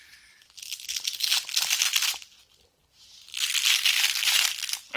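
Hook-and-loop (Velcro) fastening on a nylon plate carrier being pulled apart twice. Two tearing rips, each about a second and a half long: the first about a second in, the second near the end.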